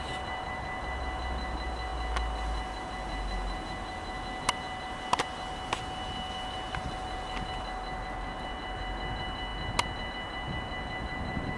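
Dutch level-crossing warning bell ringing continuously at a steady pitch, with a few sharp clicks scattered through.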